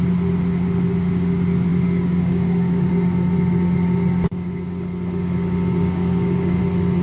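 A steady mechanical hum: a strong low drone with fainter higher tones held at fixed pitch, broken once by a sharp click and a brief dip in level about four seconds in.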